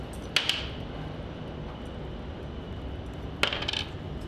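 Metal hardware on a leather camera-harness strap clinking as the strap is handled: two short jangling bursts, about half a second in and again near the end.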